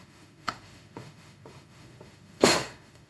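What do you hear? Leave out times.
Wooden rolling pin rolling out chapati dough on a wooden board.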